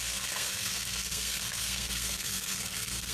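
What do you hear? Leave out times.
Cornmeal-breaded catfish fillets deep-frying in hot oil: a steady, dense crackle and sizzle of bubbling oil, with a few light clicks from the spatula turning the fillets and a low steady hum underneath.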